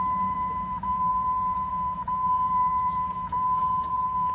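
Jeep Grand Cherokee's dashboard warning chime sounding with the ignition switched on and the engine not yet running: one steady high beep, broken by a short gap about every second and a quarter.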